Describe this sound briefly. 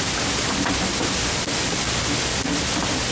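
Small, irregular clicks and taps of a plastic action figure being handled and posed by hand, over a faint steady hiss.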